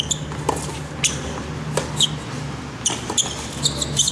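Tennis rally on a hard court: a string of sharp pops from balls struck by rackets and bouncing, with short high squeaks of sneakers on the court surface, over a low steady hum.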